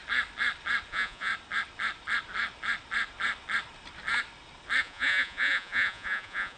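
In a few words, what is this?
duck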